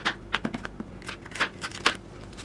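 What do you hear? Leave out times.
Kitchen knife slicing a green sweet pepper into thin strips on a plastic cutting board: quick, even runs of knife taps against the board, broken by short pauses.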